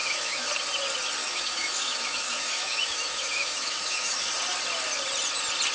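Foam brush rubbing and squeaking over the face of a carved wooden trivet as finish is brushed on, with many small high squeaks over a steady hiss.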